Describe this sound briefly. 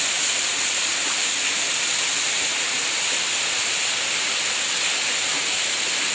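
Steady rushing hiss of water falling and running over rocks from a small waterfall and stream.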